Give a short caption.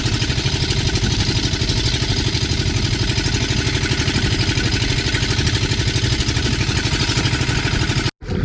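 Engine of a motorised outrigger fishing boat (bangka) running steadily under way, with a fast, even firing pulse, over the hiss of wind and spray.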